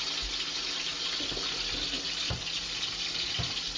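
Seasoned chicken pieces browning in hot oil in an aluminium pot: a steady sizzle, with a couple of light utensil clicks in the second half.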